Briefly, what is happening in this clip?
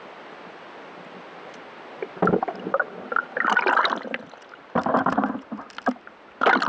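Lake water sloshing and splashing around a camera dipped underwater, in two irregular clusters.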